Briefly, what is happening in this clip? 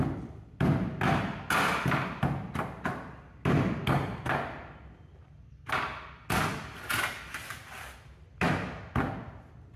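Soil being pounded with a round hand tool in a shallow steel tray.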